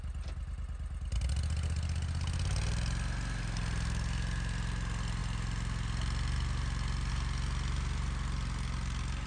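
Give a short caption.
Argo 6x6 amphibious ATV's engine running as it drives through mud, its pitch rising and falling with the throttle.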